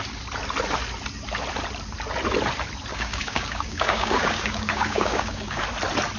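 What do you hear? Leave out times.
People wading through a shallow stream, water splashing and sloshing around their legs with each step in an uneven run of small splashes.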